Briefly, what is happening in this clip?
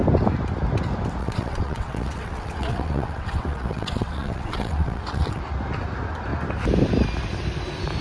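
Indistinct voices of a group of people talking, over a steady low rumble.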